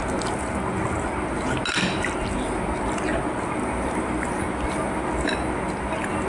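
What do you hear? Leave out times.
A plastic spoon stirring raw chicken wings through a wet blended lemongrass spice paste in a glass bowl: soft squelching.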